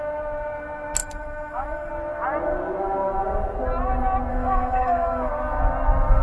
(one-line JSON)
{"title": "Israel, Jerusalem, eastern Pisgat Ze'ev neighbourhood - muezzins calls for prayer and shooting sounds in north eastern Jerusalem", "date": "2016-11-18 16:43:00", "description": "by Lenna Shterenberg. Those sounds is from observation view in the eastern Pisgat Ze'ev Jewish neighbourhood to Shuafat refugee camp. While a muezzins calls for a prayer, you can hear also a sound of shootings.", "latitude": "31.82", "longitude": "35.25", "altitude": "725", "timezone": "Asia/Hebron"}